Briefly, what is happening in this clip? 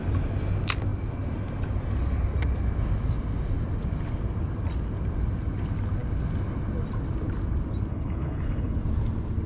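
Low, steady rumble of wind and choppy water around a small fishing boat.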